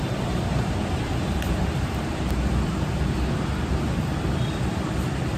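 Steady low background rumble of room noise, with a couple of faint clicks about one and a half seconds in.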